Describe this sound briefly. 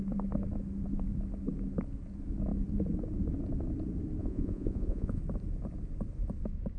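Muffled underwater sound of river current, heard through a submerged camera.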